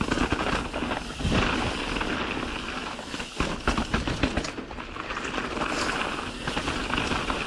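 Mountain bike moving over a rocky dirt trail: irregular crunching, knocking and rattling over a steady low rumble.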